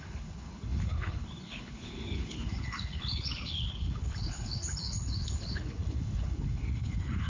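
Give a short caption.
Small wild birds singing.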